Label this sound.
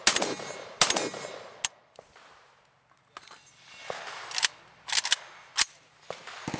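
rifle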